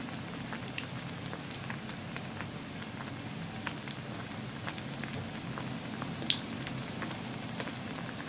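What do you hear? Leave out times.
A black-eyed pea vada deep-frying in hot oil: a steady bubbling sizzle with many small scattered pops and crackles.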